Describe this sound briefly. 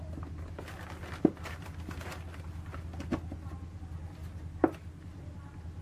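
Four sharp knocks and clacks as cables and tools are moved around a metal coinbox frame.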